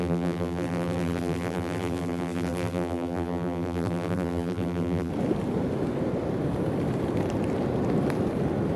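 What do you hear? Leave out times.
Steady, loud rushing of wind buffeting the microphone, with a few faint ticks scattered through it.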